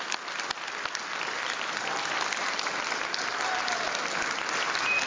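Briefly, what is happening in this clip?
Audience applauding steadily.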